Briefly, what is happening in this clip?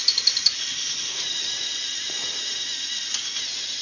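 Lego Power Functions electric motor running with a steady high whine, turning the plastic gears that move the Lego excavator's arm and bucket.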